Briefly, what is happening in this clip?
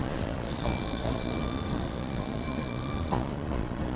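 A train moving along the platform tracks.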